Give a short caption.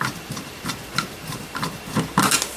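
Irregular clicks and knocks of a long screwdriver and fingers working inside an aluminium avionics box among its wiring, going for a deep screw.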